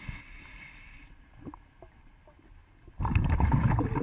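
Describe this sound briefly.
A scuba diver breathing through a regulator underwater.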